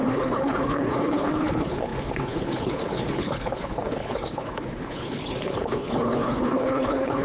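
Electric bike's assist motor giving a steady whine that rises slightly in pitch. It cuts out about one and a half seconds in and comes back about five and a half seconds in. Underneath, the tyres roll over a dirt trail with scattered clicks and rattles, and birds chirp.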